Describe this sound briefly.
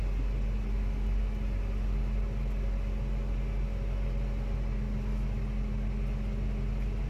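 Hydraulic excavator's diesel engine and hydraulics heard from inside the cab, working under load as the boom and bucket dig and lift.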